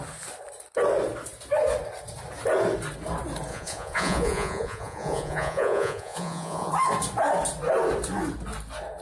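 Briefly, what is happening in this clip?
Kennel dogs barking in rapid, nearly nonstop runs.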